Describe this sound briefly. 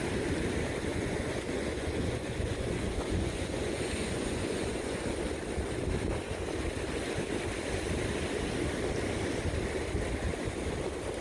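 Ocean surf washing on the beach, with wind buffeting the microphone.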